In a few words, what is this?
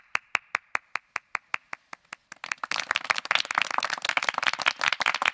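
clapping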